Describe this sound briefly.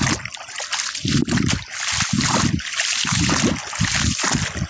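Floodwater splashing and sloshing around someone wading through it, in uneven surges with each stride.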